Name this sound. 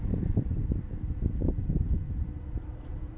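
wind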